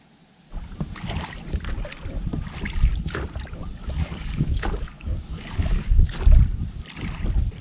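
Oars of an inflatable rowing boat pulling through the water in repeated strokes, with splashes and low knocks and rumble from the oars and boat. The rowing starts about half a second in, after a near-silent moment.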